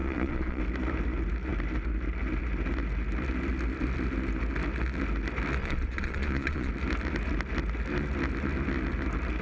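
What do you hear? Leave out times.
Snowmobile engine running steadily under way, loud and unbroken, with a heavy low rumble and some wind noise on the helmet-mounted camera microphone.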